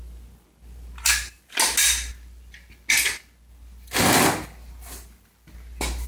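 A series of sharp clicks and knocks, about eight, irregularly spaced, with a longer scraping knock about halfway through: tools and concrete blocks being handled and set down.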